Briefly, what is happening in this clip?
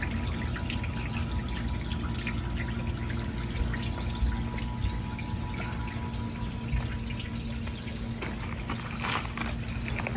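Shallow garden stream trickling and babbling over stones, with many small splashes.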